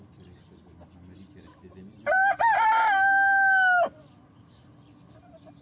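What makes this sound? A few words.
chicken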